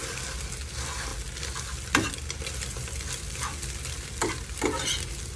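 Scrambled eggs sizzling in a stainless steel frying pan while a metal fork stirs them, scraping against the pan in irregular strokes. The sound cuts off abruptly near the end.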